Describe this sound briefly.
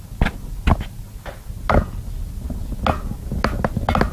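A chain-stitch attachment being handled and seated in the rotating hook of a Janome 618 sewing machine.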